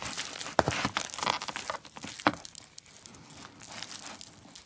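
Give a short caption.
Gloved hands mixing and kneading tuna-mayo rice with crumbled seaweed flakes in a thin plastic tray.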